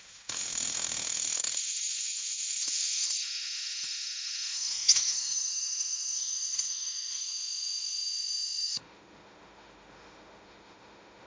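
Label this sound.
welder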